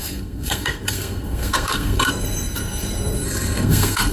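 About half a dozen sharp clicks and taps of small metal and plastic parts being handled, in small groups, the loudest about four seconds in: a compression tester's gauge and screw-in fitting being moved between spark plug holes on an engine.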